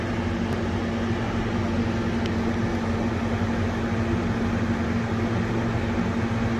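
Wall-mounted exhaust fan running: a steady low motor hum under an even rush of moving air.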